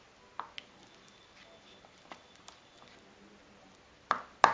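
Sticky fluffy slime being squished and kneaded by hand in a plastic bowl: scattered wet squelches and sticky pops, the loudest two just after four seconds in.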